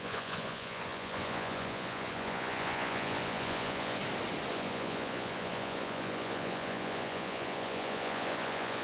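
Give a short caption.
Pacific Ocean surf: waves breaking and washing up the sand.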